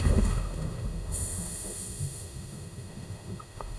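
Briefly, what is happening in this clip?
A scuba diver breathing through a regulator, heard underwater.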